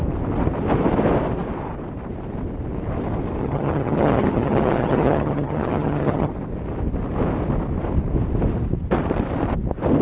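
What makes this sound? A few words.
wind noise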